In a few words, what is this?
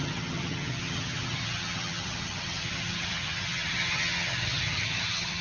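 machine hum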